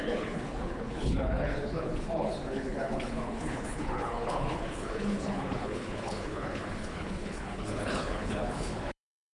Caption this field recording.
eavesdropping from the renaissance court on a senior citizen belly dancing class